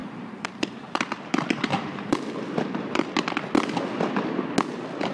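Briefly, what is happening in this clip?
Fireworks display.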